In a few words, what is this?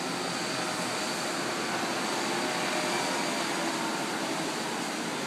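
paramotor engine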